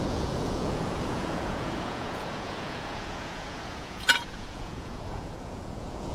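Surf washing ashore, with wind buffeting the microphone. About four seconds in comes a single sharp metallic clink that rings briefly.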